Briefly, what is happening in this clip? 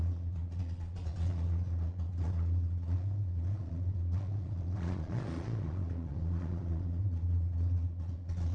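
Rebuilt Chevrolet big-block V8 engine running loud and steady, with a few short revs of the throttle.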